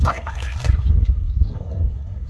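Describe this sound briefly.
Water sloshing and dripping in a plastic tub as a puppy is washed by hand, with scattered small splashes and drips.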